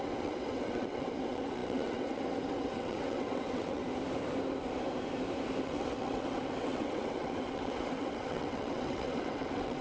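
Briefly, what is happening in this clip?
A Class 66 diesel locomotive hauling an intermodal container train through a station at speed.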